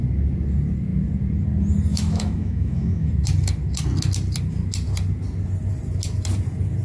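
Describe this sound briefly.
Sharp clicks, often two to four in quick succession, coming at irregular intervals over a low steady hum.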